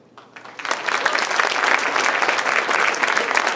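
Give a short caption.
Audience applauding.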